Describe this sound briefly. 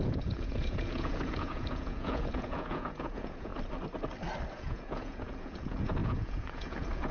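Mountain bike rolling fast down a rough dirt singletrack: tyres crunching over the ground and the bike clattering over bumps, over a steady low rumble.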